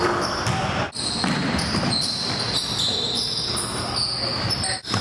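Basketball game sounds on a hardwood gym court: the ball bouncing, sneakers on the floor and players' voices. The sound drops out briefly twice, at edits between clips.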